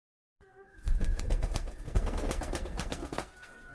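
Tumbler pigeon beating its wings: a rapid run of wing claps, about eight a second, starting about a second in and stopping near the end.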